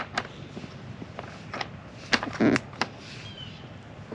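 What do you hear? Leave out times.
Hard clicks and knocks from a BMW E46 convertible top's front latch mechanism as it is worked by hand to realign it.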